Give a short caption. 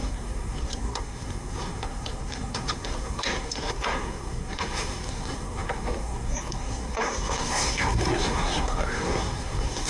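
Irregular small metallic clicks, taps and scrapes from a screwdriver working on a brass deadbolt and doorknob lock hardware, coming in clusters with short gaps between.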